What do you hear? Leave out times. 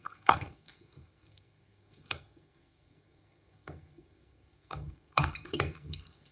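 Wooden spatula handle stirring water and pineapple peels in a glass jar to dissolve syrup.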